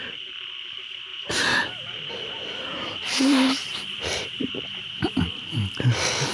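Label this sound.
crying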